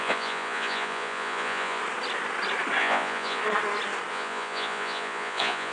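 Honeybees buzzing steadily around open hives, with a few light clicks and one sharp knock near the end as a wooden hive cover is handled.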